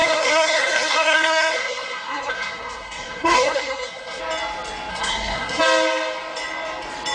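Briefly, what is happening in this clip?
BNSF diesel locomotive's air horn sounding a chord of several notes in a repeated series of long and short blasts as the freight train approaches.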